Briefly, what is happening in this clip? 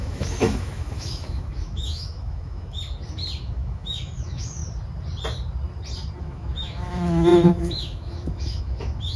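Small birds chirping again and again, many short high chirps over a steady low hum.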